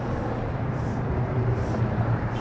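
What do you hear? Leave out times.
Night city street ambience heard while walking: a steady traffic rumble and hiss, with soft footsteps at a walking pace.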